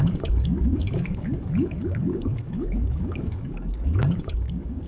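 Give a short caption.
Underwater bubbling: a steady, dense stream of low gurgling bubbles, with a sharper pop now and then.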